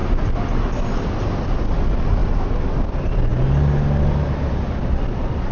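Cars driving by on a city street: engine and exhaust noise with a heavy low end. A steady low engine note comes in about three seconds in and holds for over a second.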